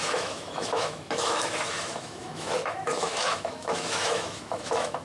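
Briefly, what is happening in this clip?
Wooden spatula scraping and knocking against a non-stick kadai in a run of irregular strokes, as fried shakkarpare are stirred without a break through thickening sugar syrup that is drying onto the pieces.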